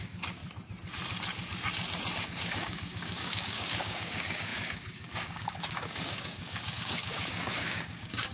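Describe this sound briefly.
Muddy water sloshing and splashing as bare feet wade and stir through a shallow, weed-choked pool.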